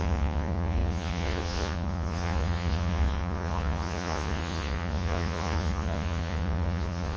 riverside waves, Torun Poland
soft wave sounds on the Vistula River
5 April 2011, ~12:00